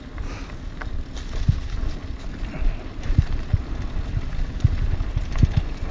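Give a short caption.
A mountain bike rolling fast down a dry dirt trail: a continuous low rumble of wind on the microphone and tyres on dirt, rising and falling with speed, with scattered sharp knocks and rattles from the bike over bumps.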